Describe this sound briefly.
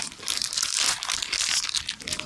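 Trading card starter pack packaging being torn open and handled: crinkling and crackling of wrapping and card that comes and goes in short spells.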